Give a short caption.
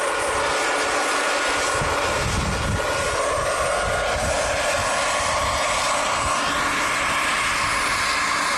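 Turbine engine of a large-scale RC Bell 429 model helicopter running with a steady high whine, mixed with the whirring of its main rotor as it hovers and sets down.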